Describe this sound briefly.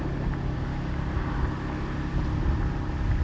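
Engine and road noise of a vehicle driving along a highway, with a steady low engine hum throughout.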